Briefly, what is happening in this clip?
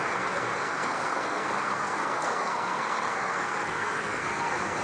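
Boeing 737-800 freighter's jet engines running loud and steady at close range on a wet runway.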